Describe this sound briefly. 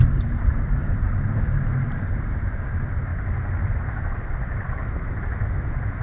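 Night-time swamp ambience: a steady high-pitched insect drone over a steady low motor hum.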